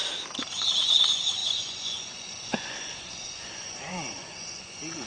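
Evening insect chorus, a steady high chirring, with a single sharp click about two and a half seconds in.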